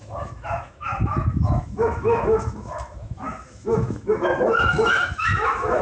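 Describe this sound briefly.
A dog whining and yipping in many short, high-pitched calls.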